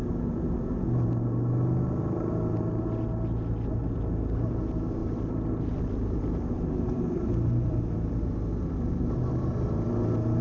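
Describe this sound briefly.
Honda CTX700 motorcycle's parallel-twin engine running at cruising revs while riding, its note swelling and easing several times with the throttle, over a low rumble of wind and road.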